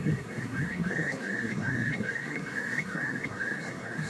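A bird calling in a long, even series of short rising notes, about three a second, with a low rumble underneath.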